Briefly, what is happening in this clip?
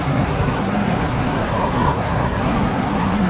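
Steady road traffic noise.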